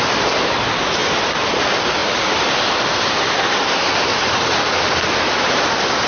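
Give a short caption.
Steady rushing of sea surf washing on the shore, mixed with wind.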